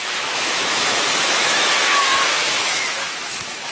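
Small sea waves washing onto a sandy shore: a steady rush of surf that swells about halfway through and eases off again.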